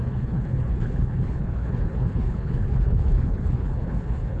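A car driving along a road, with engine and tyre noise heard from inside the cabin as a steady low rumble.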